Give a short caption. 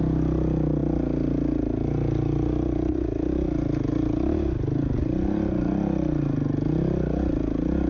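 A Honda dirt bike engine running loud under throttle, its pitch rising and falling as the rider works over a rough trail, with clatter from the bike.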